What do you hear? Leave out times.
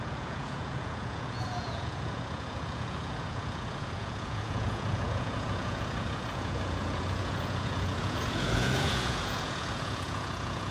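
Street traffic: vehicle engines running and passing.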